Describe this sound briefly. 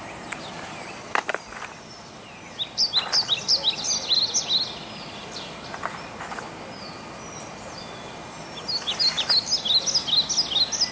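A songbird singing outdoors.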